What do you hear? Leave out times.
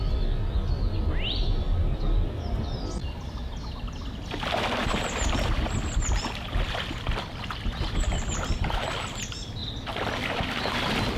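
Songbirds chirping and singing throughout.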